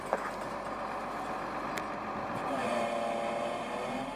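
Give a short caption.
Heavy machinery running.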